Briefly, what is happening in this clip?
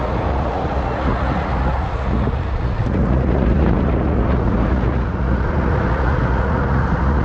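Steady wind buffeting on the microphone mixed with tyre and road noise from an e-bike riding at speed.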